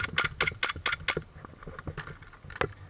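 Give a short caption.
Airsoft gun firing in two rapid strings of shots.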